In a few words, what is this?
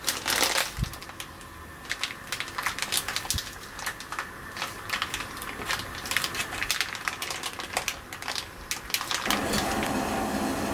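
plastic bag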